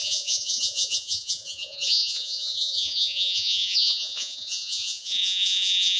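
Several caged songbirds chirping and trilling, with rapid high notes overlapping throughout and a longer buzzy note near the end.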